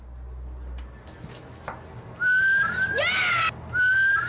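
A child whistling after eating lemon: short, high whistled notes that bend upward. They come in two bursts, about two and a half seconds in and again near the end, after a quiet start.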